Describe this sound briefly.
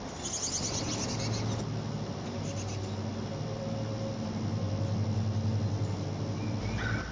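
Chickadee nestlings inside a nest box begging: a rapid, high, buzzy chatter in long bursts while a parent is at the entrance hole.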